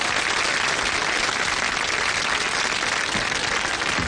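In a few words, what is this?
audience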